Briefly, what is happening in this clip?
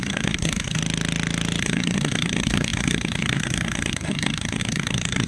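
Stock garden tractor's small engine running steadily at an unchanging pitch while pulling a weighted sled down the track, with scattered light knocks.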